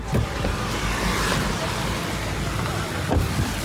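Car door unlatching with a sharp click as the inside handle is pulled, then a steady hiss of rain coming through the open door, and a single thump about three seconds in.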